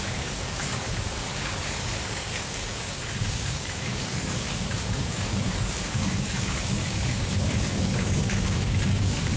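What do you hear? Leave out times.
Heavy rain pouring steadily onto a wet concrete patio and garden leaves, a dense hiss of drops.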